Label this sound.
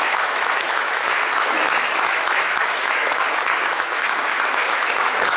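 applause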